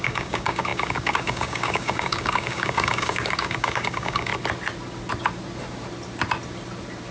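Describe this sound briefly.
Typing on an Abko AR87 mechanical keyboard fitted with fully lubricated Aliaz silent tactile switches: a quiet, fast run of soft keystrokes.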